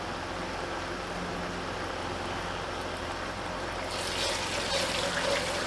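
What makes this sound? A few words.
spatula stirring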